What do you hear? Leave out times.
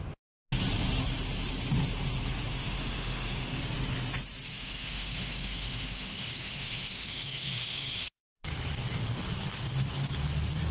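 Minced chicken burger patty frying in hot oil in a pan, sizzling steadily.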